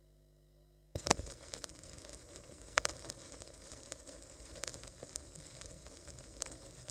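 Vinyl record's lead-in groove playing: steady surface hiss with scattered clicks and pops. A sharp click a little under a second in marks the start, after near silence, and the loudest pops come just after it and again about two and a half seconds in.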